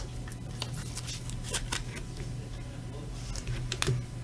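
Trading cards being handled: a few faint clicks and light rustles of card stock and sleeves, over a steady low hum.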